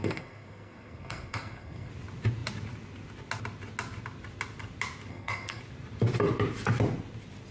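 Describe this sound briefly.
Scattered small clicks, taps and knocks from hands handling a 3D-printed plastic case, its wires and small screws on a tabletop.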